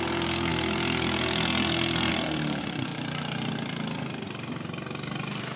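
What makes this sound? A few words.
boat engine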